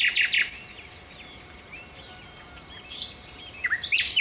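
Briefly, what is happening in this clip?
Common nightingale singing.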